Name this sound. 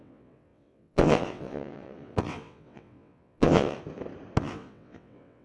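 firework cake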